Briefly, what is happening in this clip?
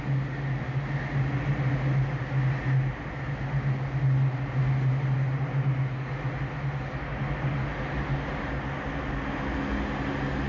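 Tokyo Waterfront Area Rapid Transit 70-000 series (renewed) electric train running between stations, heard from inside the car.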